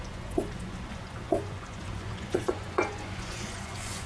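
Wooden spatula knocking and scraping against a stainless steel bowl as sliced mushrooms are pushed out into a pot of stew: about five light, separate knocks over a few seconds.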